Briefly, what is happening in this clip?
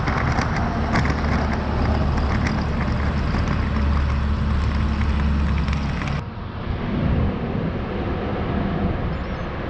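Wind rumbling on a handlebar-mounted action camera's microphone while cycling, mixed with road noise from cars passing in the next lanes.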